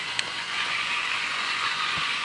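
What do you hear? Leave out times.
Battery-powered motorized toy trains whirring along plastic track, a steady high buzz.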